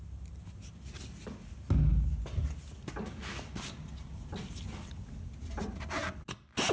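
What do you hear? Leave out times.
Harbor Freight pneumatic air polisher with a foam pad buffing compound into a plastic case: a knock and some handling, a few short bursts.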